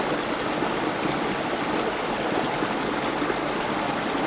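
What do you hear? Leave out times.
Creek water trickling and spilling over rocks in a small cascade.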